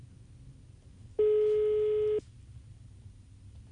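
Telephone ringback tone heard over the phone line: one steady tone about a second long, the ring of an outgoing call not yet answered.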